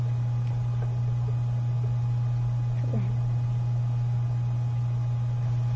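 A steady low hum at an unchanging level, with a faint, brief falling squeak about three seconds in.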